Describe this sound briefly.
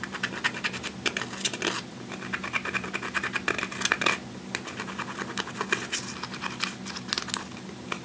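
A thin metal pick scraping pressed eyeshadow out of the pans of a plastic palette, in irregular runs of dry scratches as the powder crumbles.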